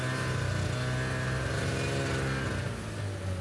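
Snowmobile engine running under way through deep snow, a steady note that drops lower about two and a half seconds in.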